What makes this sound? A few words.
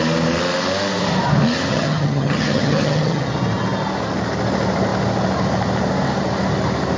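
car engine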